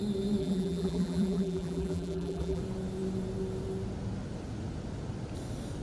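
A woman's voice holding one long, steady note of Quran recitation (tilawah), fading out about four seconds in, over a steady low rumble.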